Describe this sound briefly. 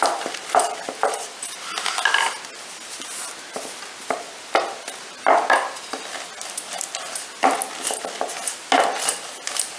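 Rolling pin pressed and rolled over a layer of hot caramel-coated peanuts on a wooden rolling board, making irregular clicks, crunches and knocks as the pin presses the nuts and bumps the board, with a handful of louder knocks spread through.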